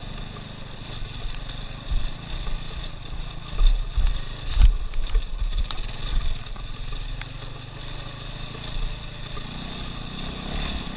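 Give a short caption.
Engine of a two-wheel-drive off-road motorcycle running under way over rough snowy ground, with a constant low rumble from the ride.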